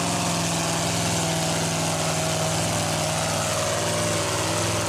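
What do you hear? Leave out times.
Lifted mud-bogging pickup truck's engine running hard under load as the truck ploughs through a deep, water-filled mud pit.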